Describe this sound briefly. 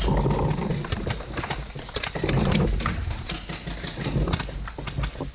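Footsteps of boots on a concrete floor: a run of sharp clicks and dull thuds.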